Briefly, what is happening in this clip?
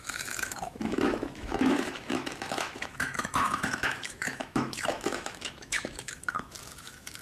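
Close-miked ASMR mouth sounds of eating a hard Chupa Chups lollipop: wet sucking, smacking and crunching in irregular, loud clicks.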